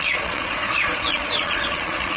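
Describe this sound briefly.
A large flock of young broiler chicks peeping without pause: many short, falling chirps overlapping one another.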